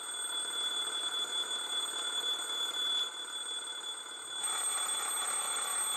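Alarm clock ringing loudly and continuously with a steady high tone. It gets louder and harsher about four and a half seconds in, then cuts off suddenly near the end.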